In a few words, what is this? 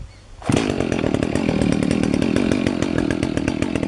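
chainsaw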